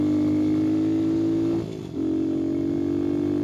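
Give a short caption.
Viper 150cc dirt bike engine pulling through the gears: its pitch climbs and drops back at each upshift, with short dips in loudness between gears.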